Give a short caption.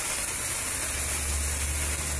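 Hand-held sparklers burning with a steady fizzing hiss.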